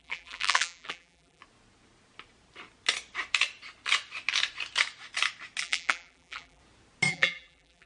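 Kitchen scissors snipping through the shell of a cooked king crab leg: bursts of sharp, crisp snips, a few near the start and a dense run of cuts in the middle, with one louder crack about seven seconds in.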